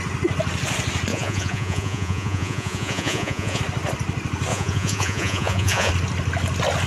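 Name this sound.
water splashing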